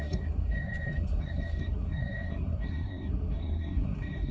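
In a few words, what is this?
reversing beeper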